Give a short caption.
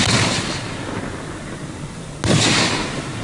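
Aerial fireworks display.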